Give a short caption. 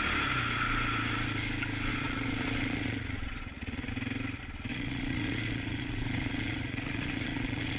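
The KTM-built single-cylinder four-stroke engine of a Polaris Outlaw 525 ATV running under changing throttle on the move.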